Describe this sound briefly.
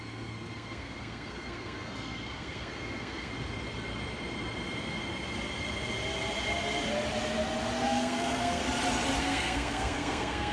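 JR East 205 series 5000 electric train pulling away: its VVVF inverter-driven traction motors whine, rising steadily in pitch as it accelerates. The running noise grows as the cars pass.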